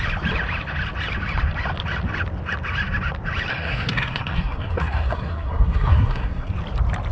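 Baitcasting reel cranked steadily as a hooked bass is fought to the boat, ending in the fish splashing at the surface near the end, with wind rumbling on the microphone.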